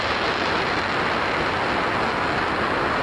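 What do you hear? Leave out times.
NASA RS-25 liquid-hydrogen/liquid-oxygen rocket engine firing steadily in a hot-fire test, a continuous dense roar of exhaust noise.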